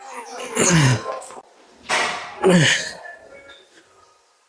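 A man's forceful exhales with a short grunt, twice, each falling in pitch, as he pulls a dumbbell up in single-arm rows.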